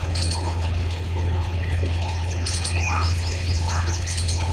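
Birds chirping in short bursts of quick, high rising notes, most busily about two and a half to three and a half seconds in, over a steady low hum.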